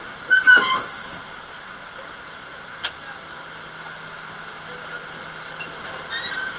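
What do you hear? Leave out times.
Steady hiss of a passenger train's interior at the carriage door as it arrives at a station.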